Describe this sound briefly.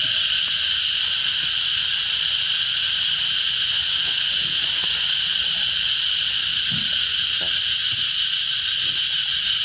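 Steady high-pitched drone of an insect chorus that holds the same level throughout, with faint soft rustles and taps in dry leaves underneath.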